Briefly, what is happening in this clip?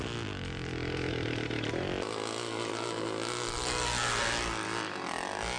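Off-road vehicle engines running and revving, their pitch rising and falling.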